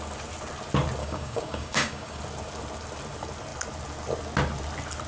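Seafood sauce simmering in a frying pan, with faint bubbling and a few short sharp clicks, the loudest about one and a half seconds in.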